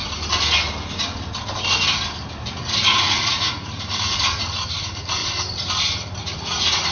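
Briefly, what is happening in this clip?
Hand chain of a manual chain hoist being pulled hand over hand under a heavy load.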